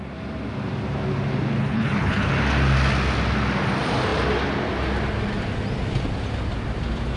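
Outdoor urban background noise: a steady low rumble of distant traffic, fading in at the start and swelling a little about three seconds in.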